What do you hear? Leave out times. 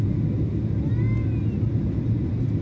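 Steady low rumble of engine and airflow inside the cabin of a Boeing 737-800 descending on approach to land.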